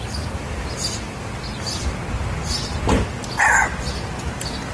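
A man chugging a small glass of beer in gulps, with a sharp knock about three seconds in and a short voiced exhale just after, over a low rumble.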